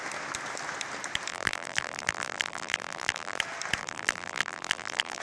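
Audience applauding, the dense clapping settling into a steady rhythm of about three claps a second from roughly one and a half seconds in.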